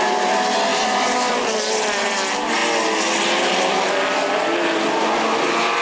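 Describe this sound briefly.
Several Pro Stock race car engines running hard around a short oval. Their pitch rises and falls over one another as the cars accelerate down the straights and ease off into the turns.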